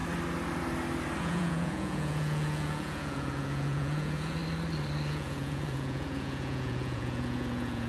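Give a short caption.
Suzuki Samurai's engine held at high revs while it does burnouts, spinning its tyres. The pitch holds steady for stretches and dips and climbs again several times.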